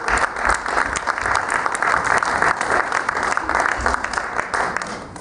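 Theater audience applauding, a dense patter of many hands clapping that dies away near the end.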